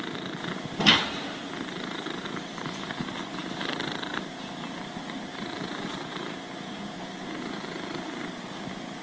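A tabby cat purring faintly and steadily, close up, with one brief sharp rustle or knock about a second in.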